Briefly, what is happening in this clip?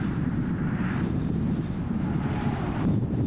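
Steady low rumble of road and wind noise from a car driving along.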